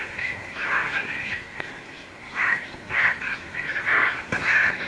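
Birds calling repeatedly, short harsh calls coming every half second to a second, with a few thin higher peeps among them.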